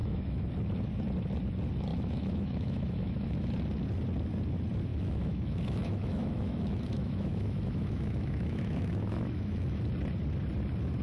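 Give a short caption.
A pack of motorcycle engines running together: a loud, steady, deep exhaust rumble.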